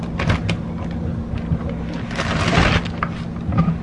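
Plastic zipper storage bag rustling and crinkling as cut kielbasa pieces are stuffed into it, with small scattered clicks and a denser rustle about two and a half seconds in. A faint steady low hum runs underneath.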